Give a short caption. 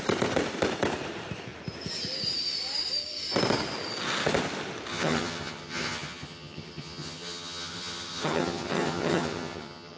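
Aerial fireworks going off in repeated volleys.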